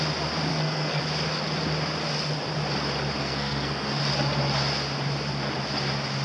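Wind buffeting the microphone and water rushing and splashing past a moving boat, over a steady low engine hum.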